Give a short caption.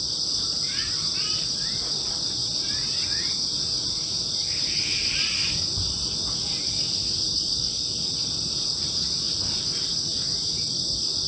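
A steady, high-pitched chorus of insects, crickets or cicadas, droning without a break, with scattered short chirps over it.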